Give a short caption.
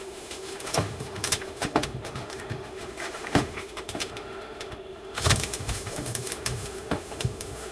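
Foil tape being handled and pressed down by hand onto galvanized sheet-metal ductwork.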